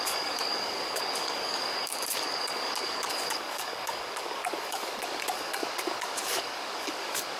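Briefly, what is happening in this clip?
Sharp wet clicks and smacks of dragon fruit being peeled and chewed, many in quick succession.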